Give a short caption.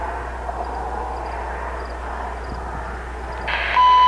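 A distant train's steady noise.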